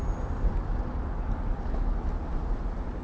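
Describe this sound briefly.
Street traffic heard on the move, with steady wind rumble on the microphone.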